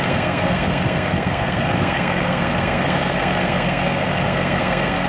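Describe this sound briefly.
Case 580L backhoe's four-cylinder diesel engine idling steadily.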